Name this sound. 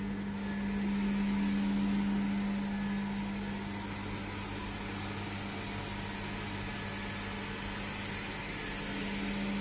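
mechanical hum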